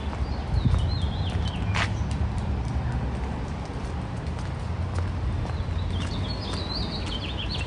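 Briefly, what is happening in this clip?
Outdoor ambience.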